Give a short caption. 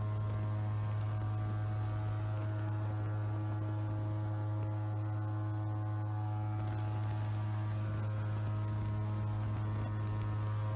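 Airboat's engine and large air propeller running at speed: a loud, steady drone with a strong low hum.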